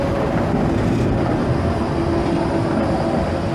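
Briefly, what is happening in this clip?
Trams running past on curved street track.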